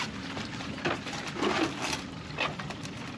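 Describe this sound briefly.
Zipper of a soft cooler bag being worked and the bag handled.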